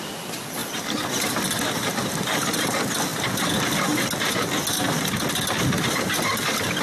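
Horse-drawn cart rolling along a dirt road, with a steady run of irregular clicking and rattling. It starts about a second in, after near quiet.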